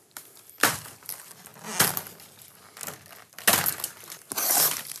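Plastic stretch wrap, tape and cardboard corner guards being torn and pulled off a glass door panel: four noisy bursts of ripping about a second apart, the last the longest.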